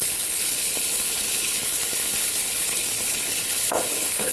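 Sliced bellflower root sizzling steadily as it stir-fries in sesame oil and soy sauce in a frying pan. A wooden spoon knocks against the pan twice near the end.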